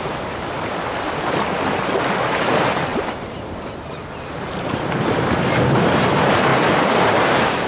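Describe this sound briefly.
Ocean surf.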